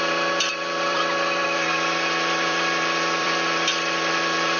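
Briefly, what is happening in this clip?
A salmon purse seiner's deck machinery running with a steady, even whine of several tones while the seine net is worked aboard.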